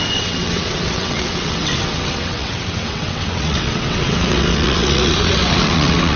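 Street traffic: a motor vehicle engine running close by over a steady hiss of road noise, its low hum getting louder from about three and a half seconds in.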